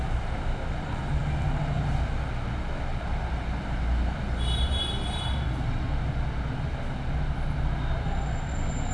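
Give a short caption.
Steady low rumble and hiss of background noise.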